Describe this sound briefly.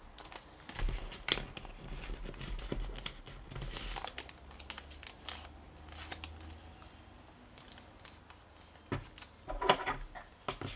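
Thick paper being folded and creased by hand.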